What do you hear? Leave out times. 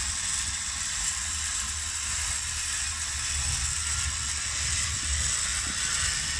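Steady whir of the small battery motor and gears of a 1970s ME 752 tin 'Mystery Action' bump-and-go toy car as it drives itself, with a low rumble of its wheels on a wooden floor.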